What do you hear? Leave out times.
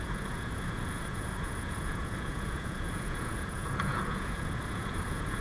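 Steady low rumble of wind on the camera microphone and bicycle tyres rolling on a tarmac path while riding.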